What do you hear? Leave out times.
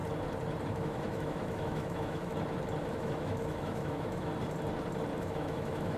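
Steam engine running steadily: a continuous mechanical clatter of its rods and valve gear over a steady hum.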